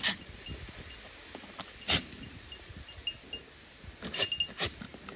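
Crickets chirping faintly in short, repeated notes, with a few sharp clicks or knocks scattered through, the loudest about two seconds in.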